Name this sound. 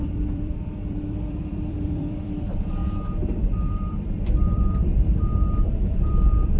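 loader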